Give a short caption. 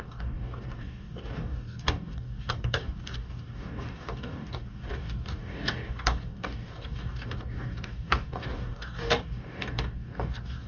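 Irregular clicks and taps of plastic and metal parts being handled and seated inside an open Dell Precision 7920 workstation tower.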